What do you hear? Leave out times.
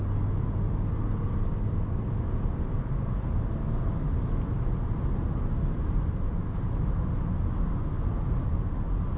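Steady road and tyre rumble heard inside the cabin of a 2024 Range Rover Evoque cruising at motorway speed, with a low hum from its 2.0-litre four-cylinder petrol engine.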